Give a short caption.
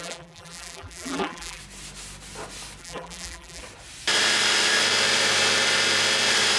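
Light rubbing and handling noises.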